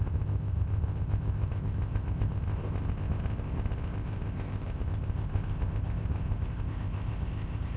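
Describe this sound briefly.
Freight train cars rolling past close by, a loud steady rumble.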